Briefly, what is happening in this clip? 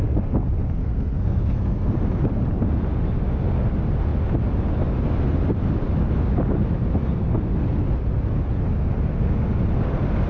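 Steady wind buffeting a hood-mounted GoPro microphone on a Ford Bronco driving a dirt trail, a dense low rumble that covers the sound of the truck itself.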